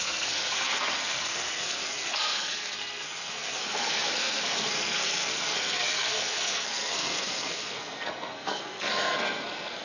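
Scaffolding column welding machine running in the workshop: a steady, noisy hiss with short louder bursts about two and a half seconds in and again near the end.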